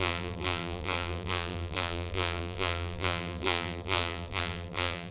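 Breath of fire from Kundalini yoga: rapid, rhythmic breathing through the nose, about three breaths a second, each a short, sharp rush of air.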